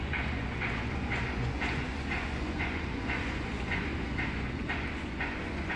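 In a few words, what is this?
slipway machinery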